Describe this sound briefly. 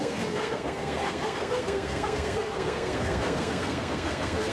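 Freight cars of a long mixed freight train rolling steadily past: a continuous rumble and rattle of steel wheels on rail, with clickety-clack over the rail joints.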